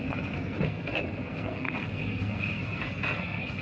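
A Toyota 4Runner's rear liftgate being unlatched and swung open: a few short clicks and knocks over a steady low hum.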